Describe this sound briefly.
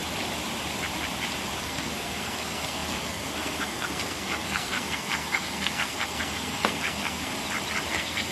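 Mallard ducklings peeping.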